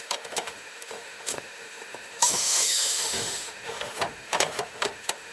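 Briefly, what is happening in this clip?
Wooden boards being handled on a work bench: scattered knocks and clatter.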